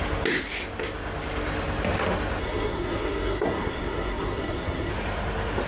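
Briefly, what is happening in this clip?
Kitchen handling sounds over a steady low hum.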